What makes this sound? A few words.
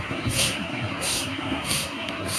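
peahen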